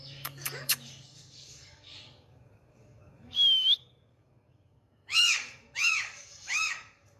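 Caged green parrot calling: a harsh squawk about halfway through, then three screeching calls in quick succession, each rising and falling in pitch. A few sharp ticks come about half a second in.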